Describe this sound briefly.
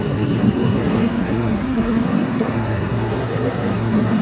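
New York City subway train in the station.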